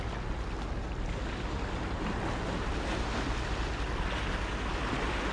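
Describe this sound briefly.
Sea surf washing and breaking against shore rocks, swelling and easing in several washes, with wind rumbling on the microphone.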